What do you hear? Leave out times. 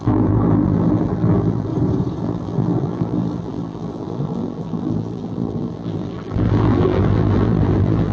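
Two thunderclaps over falling rain.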